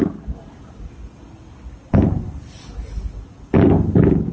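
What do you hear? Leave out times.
Aerial firework shells bursting in the distance.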